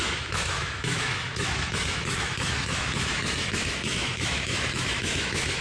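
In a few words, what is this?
fireworks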